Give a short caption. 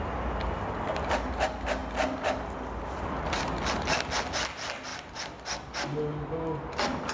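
Makita cordless drill-driver driving screws into a metal gate handle's faceplate, with scraping of metal on metal and a run of sharp clicks and knocks as the bit and handle are worked.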